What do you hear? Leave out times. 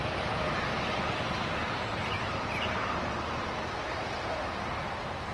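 Steady rumble of highway traffic.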